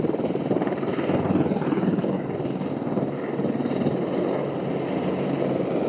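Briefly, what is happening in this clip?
AH-64 Apache helicopters running, their twin turboshaft engines and turning main rotors making a steady drone.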